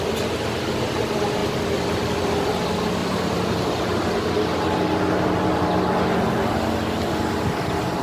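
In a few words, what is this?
machine hum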